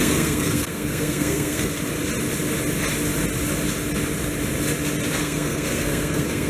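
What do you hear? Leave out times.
Rice packing-line machinery running: conveyor belts and packing machines give a steady mechanical hum with an even rushing noise over it.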